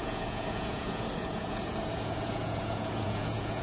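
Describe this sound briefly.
Hako ride-on sweeper running steadily while it sweeps along a kerb, a continuous machine hum with the rush of its brushes and fan.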